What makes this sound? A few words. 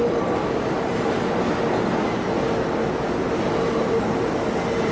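subway train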